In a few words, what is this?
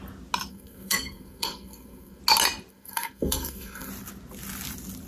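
spoon and bowl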